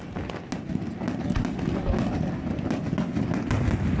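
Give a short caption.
Fireworks display.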